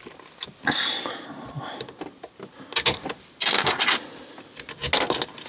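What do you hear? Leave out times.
Light metal clicks and scraping of a pick and tension wrench working the pin tumblers of a Master Lock No. 3 laminated steel padlock.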